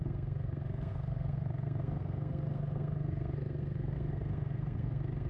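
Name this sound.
vehicle engine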